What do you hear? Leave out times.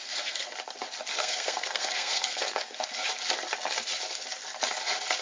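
Cut-out paper slips rustling and rattling as a hand stirs them around inside a small cardboard box to mix them: a dense run of small crackles and taps.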